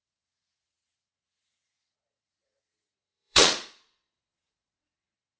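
A single sharp, loud bang about three and a half seconds in, dying away within half a second, of the kind the householder calls 'the nasty, loud one' and cannot place.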